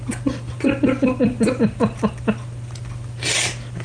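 A person giggling in a quick run of short notes, each falling in pitch, about five a second, followed by a short breathy exhale.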